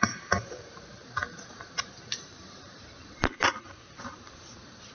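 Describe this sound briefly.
Sharp clicks and taps from small camera parts being handled close to the microphone: a few scattered knocks.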